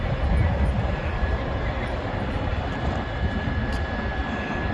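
Wind buffeting the microphone outdoors: a low, uneven rumbling noise with no distinct events.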